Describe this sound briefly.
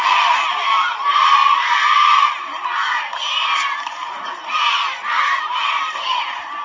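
Junior cheerleading squad shouting a competition chant in unison, the words coming in short, steady rhythmic pulses. It is played back through a laptop's speakers and sounds thin, with no low end.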